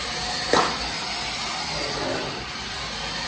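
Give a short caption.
WPL D12 RC truck's brushed motor and gears running at speed on its fast setting, its tyres on a laminate floor, a steady whirring hiss.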